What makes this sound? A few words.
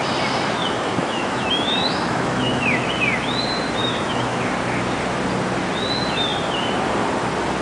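bird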